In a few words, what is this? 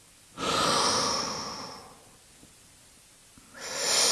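breathing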